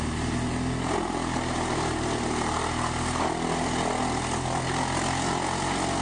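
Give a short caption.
Large whole-tree chipper running under load, its diesel engine and drum chipping trees fed in by a knuckleboom loader's grapple. A steady, loud engine drone whose upper tones waver in pitch from moment to moment.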